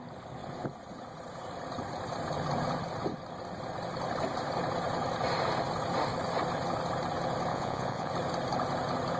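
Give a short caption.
Truck engines running as an old 4x4 pulls a stuck semi truck on a tow strap through snow.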